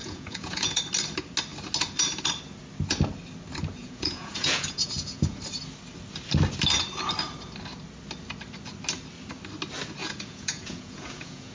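Light metallic clicks and clinks of a hand tool turning and seating screws on a Jonsered 625 chainsaw's engine, with two louder knocks about seven seconds in. Sparse ticks near the end.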